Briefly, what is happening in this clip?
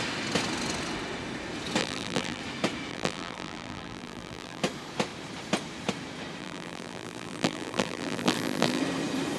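Class 37 diesel locomotive with an English Electric V12 engine running as it passes close by hauling test coaches.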